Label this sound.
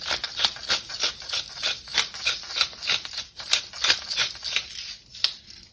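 pepper mill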